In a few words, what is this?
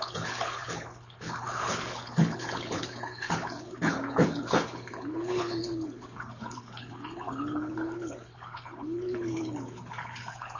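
rain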